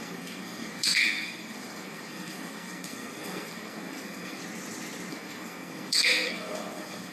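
Two sharp clicks of a dog-training clicker, about five seconds apart, each with a short echo. Each click marks the puppy holding its stay as the trainer moves, ahead of a treat.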